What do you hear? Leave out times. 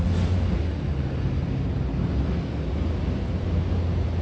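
R160B subway train running on an elevated track.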